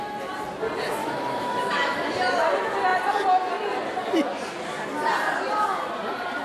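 Many people talking at once in a large hall, their voices echoing, with a few louder voices standing out about three to five seconds in.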